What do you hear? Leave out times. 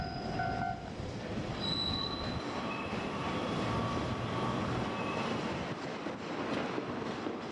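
JR Kyushu 817 series electric train running over pointwork, its wheels squealing shrilly on the curves and clacking over the switches and rail joints, with the noise slowly fading as it draws away.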